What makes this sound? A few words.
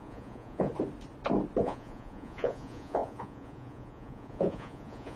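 high heels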